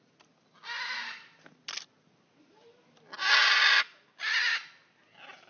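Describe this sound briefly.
Parrots squawking.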